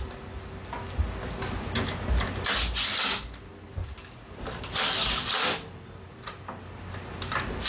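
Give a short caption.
Metal tools and drivetrain parts clinking and knocking during work on a scooter's belt drive.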